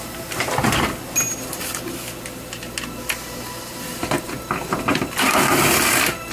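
A cordless power driver with a 10 mm socket runs for about a second near the end, spinning out a bolt from the plastic engine undercover. Before it come a few light clicks and knocks as the tool and panel are handled.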